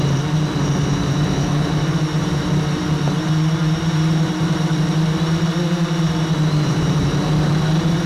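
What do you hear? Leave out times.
The motor of a radio-controlled model boat, heard up close from on board, running steadily with a low hum over the rush of the drive. Its pitch rises and falls a few times as the throttle changes.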